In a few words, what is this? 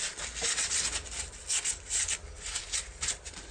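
metal parts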